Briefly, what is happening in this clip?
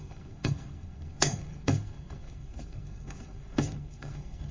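Steel spoon stirring besan (gram-flour) batter in a small steel bowl, clinking irregularly against the sides of the bowl as the flour and water are mixed.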